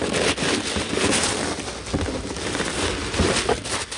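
Plastic wrapping crinkling and crackling as it is pulled off a boxed diecast car, with many small crackles one after another.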